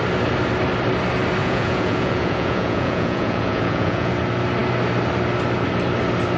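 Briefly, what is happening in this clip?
Snowmobile engine running steadily while under way, over a dense rush of noise.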